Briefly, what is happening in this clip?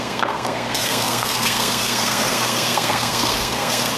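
Water from a kitchen sink's pull-down spray nozzle gushing into a plastic bowl to rinse seafood.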